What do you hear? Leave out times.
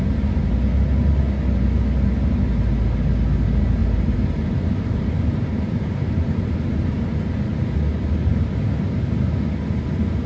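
Car driving along a road.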